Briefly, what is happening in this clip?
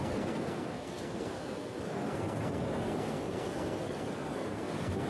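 Ocean surf.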